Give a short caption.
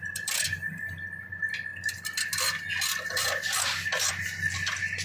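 Socket ratchet with a 9/16 socket clicking in short, irregular strokes, with metal clinks, as a nut is tightened down on the bolt of a steel battery lock bar.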